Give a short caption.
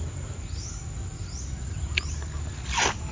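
Eating by hand: scattered small clicks and crunches of fresh greens being torn, food picked from a plate with the fingers, and chewing, over a steady high-pitched insect drone.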